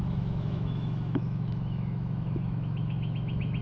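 Steady low motor-like hum, with a bird's rapid, even chirping trill starting about three seconds in.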